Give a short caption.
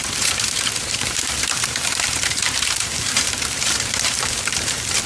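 Wood fire crackling faintly, with irregular small pops and clicks.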